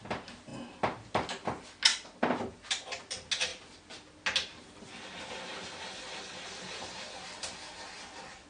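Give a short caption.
Wooden panels and fittings of a flat-pack shelving unit being handled and fitted together: scattered knocks and clicks.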